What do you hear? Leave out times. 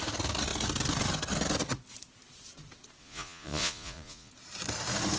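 Scissors blade dragged along the packing-tape seam of a cardboard box, slitting the tape open in two long scraping cuts, with a few sharp clicks between them.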